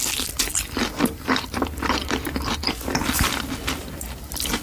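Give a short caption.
Close-miked slurping and chewing of instant noodles.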